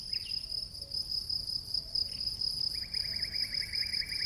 Valonsadero, Soria, Spain - Grilos em Valonsadero - Crickets chirping in Valonsadero
Crickets chirping during the day time in the Valonsadero Natural park, Soria, Spain. Recorded in the Spring of 2012, as part of the Douro Soundscape Project.
16 April 2012